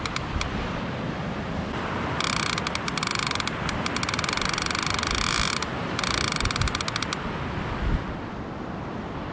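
Fishing reel's clicker ratcheting very rapidly in spurts: briefly at the start, then a long run of about three seconds and a shorter one just after, over a low rushing background. It sounds while a rod is taking bites that act like a small shark.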